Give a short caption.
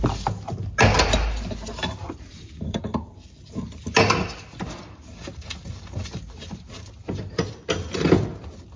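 A wrench working the 18 mm hydraulic line fitting on a Hydro-Boost brake booster: scattered clicks and knocks of tool and line against metal.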